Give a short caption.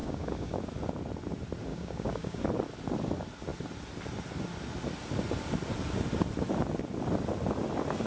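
Car moving slowly, heard from inside: a steady low rumble of engine and tyres.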